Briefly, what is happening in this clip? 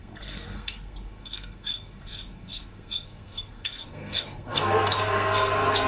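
Classic Ford F-series speedometer mechanism being turned by hand through its drive shaft, anti-clockwise to wind the odometer back toward zero.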